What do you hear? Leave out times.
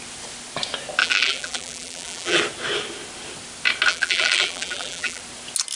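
Hex key and steel hardware clicking, tapping and rattling on a milling-machine table as a fixture plate is bolted down.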